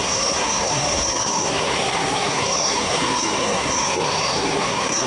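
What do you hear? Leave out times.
Dense city street traffic in a jam.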